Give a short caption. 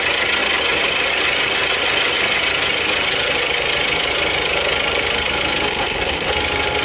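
Rottler F90Y CNC machine's end mill cutting the head-gasket fire deck of an engine block, circular-interpolation milling for a water-hole repair: a loud, steady cutting noise with high ringing tones over a fast chatter.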